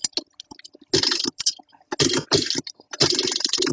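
TechSew 2750 Pro walking-foot sewing machine stitching a seam in short, stop-start runs, with clicking from the mechanism. The fabric is handled between runs.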